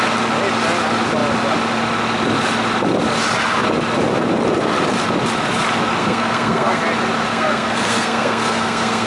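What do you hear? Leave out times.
A fire truck's diesel engine running steadily at the fireground, a low hum.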